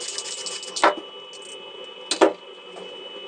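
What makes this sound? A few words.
flock applicator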